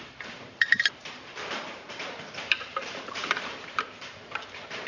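A flat screwdriver turning the spring-loaded latches of a plastic HEI distributor cap, giving scattered small clicks and metal clinks. A quick cluster of clicks comes about a second in.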